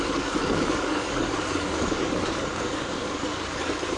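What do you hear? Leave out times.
Vehicle moving along a street: steady engine and road noise.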